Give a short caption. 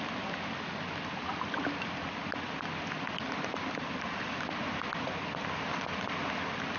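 Steady rain falling, with many sharp, irregular drop hits close to the microphone over a constant hiss.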